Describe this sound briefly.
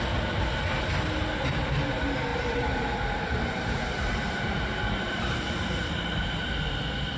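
Interior running sound of a Tokyo Waterfront Area Rapid Transit 70-000 series electric train: wheels knocking over rail joints now and then, and the traction motors' whine sliding down in pitch as the train slows.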